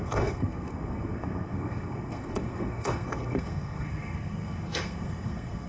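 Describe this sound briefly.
Scattered clicks and taps of hand tools on metal as a socket on an extension is seated and a ratchet is worked on a scooter's spark plug.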